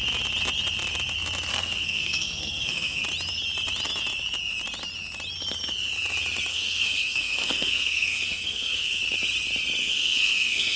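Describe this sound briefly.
Stealth Fireworks 'Missile Madness' 1000-shot barrage firing whistling penlid missiles in rapid, overlapping succession: a continuous high screeching of many whistles at once, laced with crackles and bangs.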